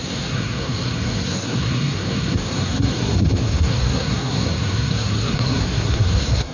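Portable gas-canister camping stove burning with a steady hiss under a pan of water that is heating a rice bowl, with wind rumbling on the microphone. There are a few light knocks in the middle, and the sound stops abruptly near the end.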